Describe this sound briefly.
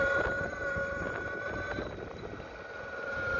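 Electric mountainboard's motors whining while it rides.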